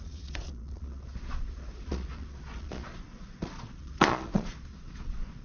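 Footsteps and light handling knocks and rustles, with a louder sharp clack about four seconds in, over a steady low hum.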